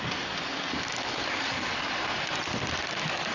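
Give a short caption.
Indoor hubbub of visitors' voices with faint clicking, as a model train runs on its layout.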